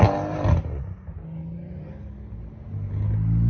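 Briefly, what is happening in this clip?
Car engines.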